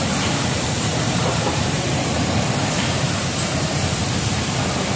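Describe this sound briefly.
Automatic case-making machine with a Yamaha robotic arm running.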